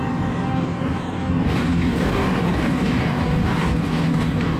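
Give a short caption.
Alexander Dennis Enviro200 single-decker bus heard from inside the saloon: its diesel engine and transmission run steadily.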